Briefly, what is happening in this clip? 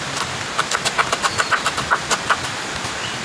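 Kitchen knife chopping shallots and green chili on a wooden cutting board.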